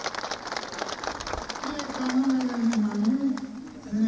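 A crowd applauding, a dense patter of hand claps, with a man's voice rising over the clapping about halfway through.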